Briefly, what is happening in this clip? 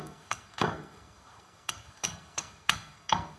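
Forged SIBIN axe hewing a block of stained (bog) oak in quick short strokes.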